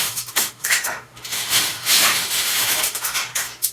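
Small plastic play-food pieces rattling and clattering in a plastic toy bowl as they are stirred and handled, with a scatter of sharp clicks.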